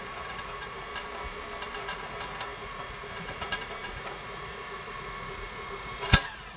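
Rotary floor buffer fitted with a 100-grit sanding screen running steadily as it scuff-sands cured epoxy, a motor hum with a held whine. About six seconds in there is one sharp click, and the sound then drops away.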